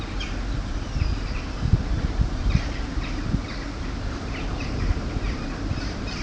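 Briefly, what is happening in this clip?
Outdoor ambience of birds giving short, scattered calls, over a low rumble with irregular thumps of wind buffeting the microphone.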